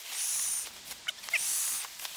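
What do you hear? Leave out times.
Alpacka Raft Oryx packraft being inflated with a nylon pump sack.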